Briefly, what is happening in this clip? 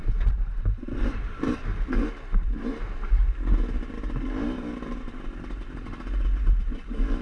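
GasGas enduro motorcycle's engine revving in bursts while the bike is heaved over wet creek-bed rocks, with scraping and clattering knocks of the bike on stone.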